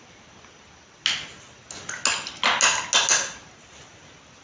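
Light clinks and taps of paintbrushes being put down and picked up among the painting things: one knock a little over a second in, then a quick run of about six sharp, ringing clinks over the next second and a half.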